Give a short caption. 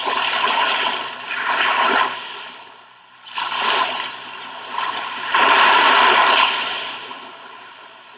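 Sea waves breaking and washing up a beach.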